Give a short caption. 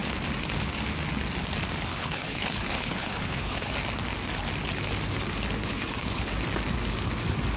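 Steady rain falling on an umbrella and the wet street, heard as a dense patter of fine drops over a low, steady rumble.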